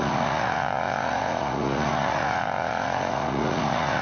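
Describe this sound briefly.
ATV engine running steadily as the quad spins tight circles on ice.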